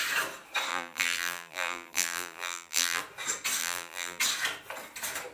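Japanese hand plane pulled in quick repeated strokes along the edge of a walnut board, each stroke a short scraping shave, about two a second. The plane is taking a 45-degree edge back toward flat.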